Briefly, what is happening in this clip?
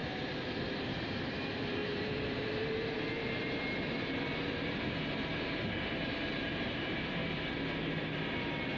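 Road traffic passing close by: a steady rush of engine and tyre noise, with faint engine tones slowly rising and falling as cars and a van go past.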